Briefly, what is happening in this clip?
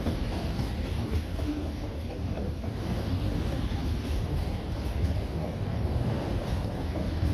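Norfolk Southern freight train's double-stack container cars and autorack cars rolling past at close range: a steady low rumble of wheels on rail.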